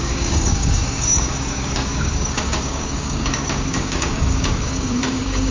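Engine of a concrete mixer truck running steadily with a low hum, with a scatter of short sharp knocks in the middle.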